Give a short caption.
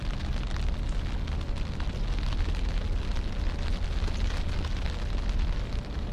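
Rainy city street ambience: a steady hiss of rain and tyres on wet pavement over a heavy, constant low rumble.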